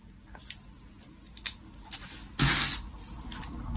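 Small plastic clicks and taps of LEGO bricks being handled and pressed onto a part-built model, a few sharp ticks in the first two seconds, then a louder brief clatter of handling about two and a half seconds in.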